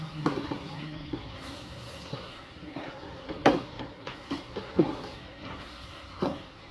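Plastic ladle stirring a steaming stew in an enamel pot, with irregular knocks and scrapes against the pot's sides over the simmer of the food.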